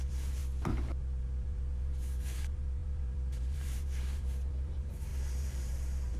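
A steady low hum fills the room, with soft breaths over it and one sharp knock about half a second in.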